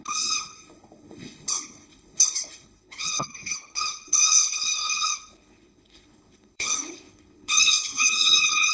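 A squeaky dog toy squeaking about eight times as a puppy chews it. Each squeak is high and steady in pitch, some short and some held for about a second.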